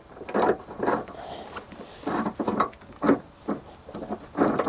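Scattered short knocks, clinks and rustles of hand-worked hardware as a bow shackle's pin is threaded through a recovery rope loop and a car's tow loop.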